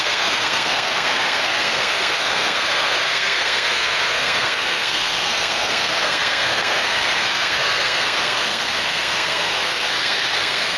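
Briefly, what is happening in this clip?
Small waves breaking and washing up a sandy beach.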